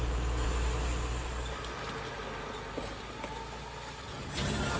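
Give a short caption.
Truck-tractor engine of a Cuban camel bus, a passenger trailer hauled like a semi-trailer, running as it drives.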